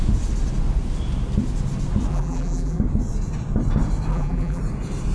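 Marker pen writing on a whiteboard: faint scratching strokes with a few light ticks as the pen moves across the board.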